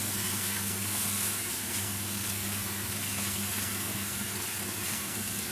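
Salted fish, chicken and tofu braising in sauce in a wok, sizzling steadily over a constant low hum from the kitchen's cooking appliances, while a spatula turns the food.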